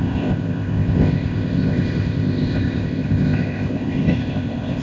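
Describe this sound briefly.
Freight train rolling past, a steady rumble and clatter of freight car wheels on the rails.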